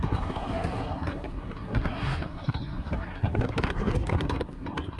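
Open-sided road tram in motion, heard from aboard: a steady low rumble with frequent small rattles and knocks from the carriage, and wind buffeting the microphone.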